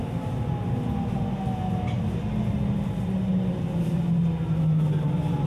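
JR West 207 series electric train's VVVF inverter and traction motors whining in several tones that fall steadily in pitch as the train slows, under the rumble of the running car, heard from inside the carriage.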